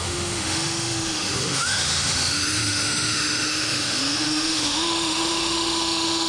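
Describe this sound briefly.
Huina 1593 RC excavator's electric motors whining as the boom, arm and bucket move, the pitch stepping up and down as each motion starts and stops.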